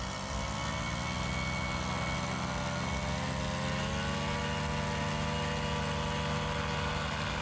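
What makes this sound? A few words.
paramotor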